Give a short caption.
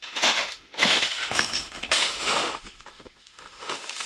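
A steel shovel and a pick digging into rocky, gravelly ground, with repeated scraping and crunching strokes as the blades bite through stones, and sharp clinks of metal on rock.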